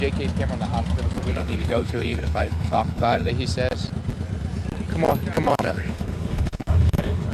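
Indistinct voices of people talking at a distance, over a steady low rumble.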